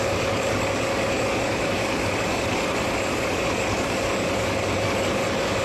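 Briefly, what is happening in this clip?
Steady drone of running machinery in a ship's engine room.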